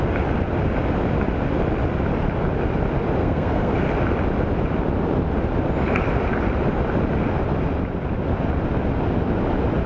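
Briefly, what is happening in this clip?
Steady wind rush over a helmet-mounted microphone on a Honda ST1300 motorcycle at road speed, with the bike's engine and tyre noise underneath. The mic's lost windsock has been replaced by an improvised ShamWow cover.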